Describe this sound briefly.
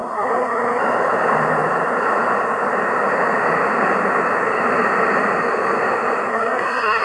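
One long, slow, deep breath taken with the chin tucked in a chin lock.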